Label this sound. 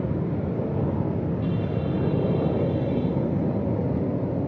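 jet aircraft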